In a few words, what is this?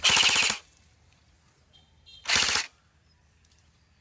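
airsoft gun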